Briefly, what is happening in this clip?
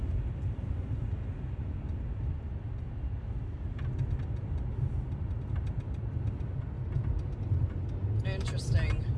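Steady low road and engine rumble inside a moving car's cabin.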